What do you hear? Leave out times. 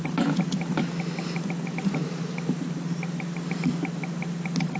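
Handling noise of a small plastic shotgun microphone being pushed into and turned in its shock mount.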